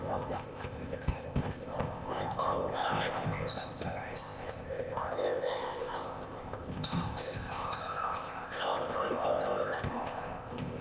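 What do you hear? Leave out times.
Basketball game sounds in a gym: a ball dribbled on the hardwood court, with indistinct voices of players and spectators calling out.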